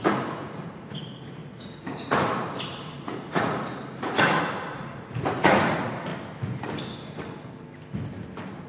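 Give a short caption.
A squash rally in a large hall.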